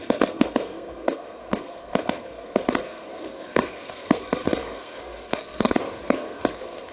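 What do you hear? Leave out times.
Fireworks display.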